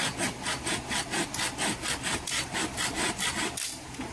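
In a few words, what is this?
hand saw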